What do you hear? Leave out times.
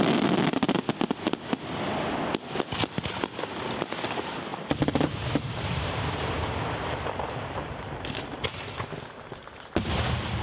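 Daytime aerial fireworks bursting overhead.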